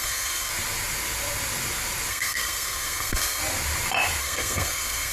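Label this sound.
kitchen utensils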